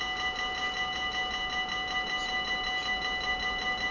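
Railway level crossing warning bell ringing in rapid, even strokes, sounding while the barriers are down for an approaching train.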